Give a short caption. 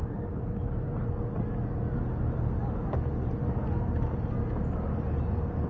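Outdoor ambience: a steady low rumble like distant traffic, a faint steady hum and scattered faint chirps.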